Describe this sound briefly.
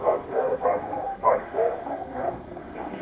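Border Collie puppies, six weeks old, yipping and barking.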